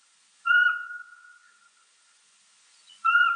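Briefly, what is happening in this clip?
A pygmy owl calling.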